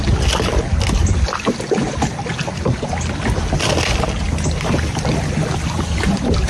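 Water lapping against a small boat's hull with light wind on the microphone; a low rumble fades out about one and a half seconds in, and a few short knocks sound, the loudest around the middle.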